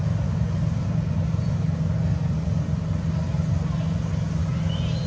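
Steady low rumble of a running motor vehicle engine, with a few faint high chirps about four and a half seconds in.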